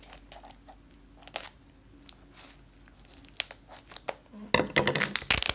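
A few sharp clicks of scissors cutting into plastic packaging, then, from about five seconds in, loud crinkling and rustling of the plastic wrap as it is torn and pulled open by hand.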